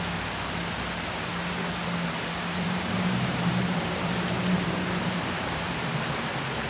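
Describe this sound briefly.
Steady rain falling on trees, leaves and ground, a constant even hiss with a few sharper drips.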